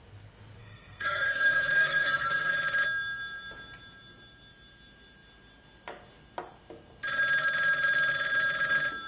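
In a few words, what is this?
telephone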